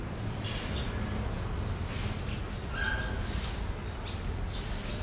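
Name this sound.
cat eating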